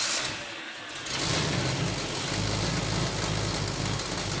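AMC AMX rally car's carbureted engine running. It gets louder about a second in, then runs on steadily.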